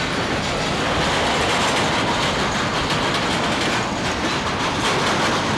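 A train's railroad cars rolling past, with a steady rumble and the clatter of wheels over the rails.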